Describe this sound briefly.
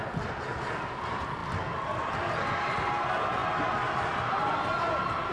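Wheelchair basketball court ambience: steady murmur of the arena with distant players' and spectators' voices. A basketball bounces on the hardwood floor a few times as sharp knocks.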